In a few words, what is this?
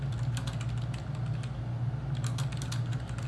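keyboard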